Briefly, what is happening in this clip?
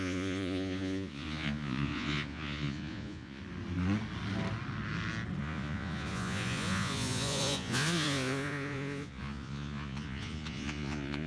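A pack of motocross dirt bikes racing together, many engines running at once in a dense din.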